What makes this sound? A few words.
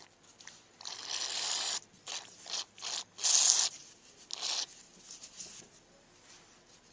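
aerosol spray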